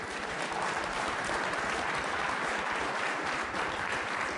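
Audience applauding. The clapping builds over the first second and then holds steady.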